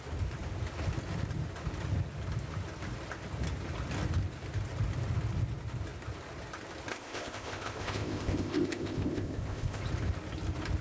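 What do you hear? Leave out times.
Steady rain falling on a metal roof and the wet ground around it, a continuous hiss over a deep rumble that swells and fades.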